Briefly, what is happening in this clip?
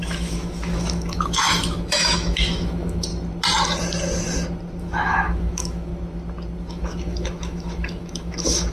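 Close-up chewing and biting of crispy fried chicken wontons (pangsit goreng).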